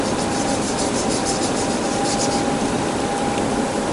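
Felt-tip marker scribbling on a wooden popsicle stick in quick back-and-forth strokes. The strokes stop about two and a half seconds in.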